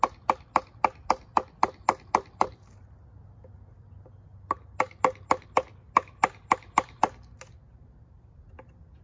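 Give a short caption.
Wooden mallet striking a chisel to hollow out a cedar bowl blank.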